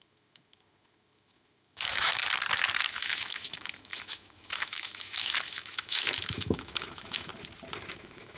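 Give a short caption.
Baking parchment paper crinkling and rustling as it is handled and pulled back from the sides of a baked castella cake.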